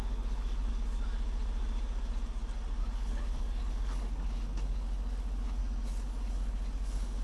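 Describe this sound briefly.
Detroit DD15 diesel engine of a 2016 Freightliner Cascadia running at low speed, heard from inside the cab as a steady low hum.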